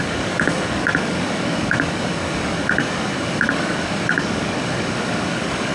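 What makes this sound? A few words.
computer mouse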